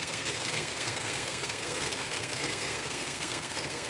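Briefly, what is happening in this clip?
Small hail falling on wet brick paving: a dense, steady hiss of countless fine ticks.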